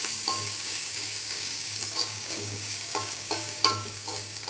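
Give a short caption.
Spice paste sizzling steadily in hot oil in a wok, with a metal spatula stirring and scraping against the wok in several bouts, the scrapes making the wok ring briefly.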